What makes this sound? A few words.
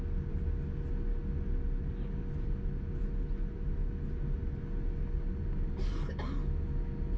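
airliner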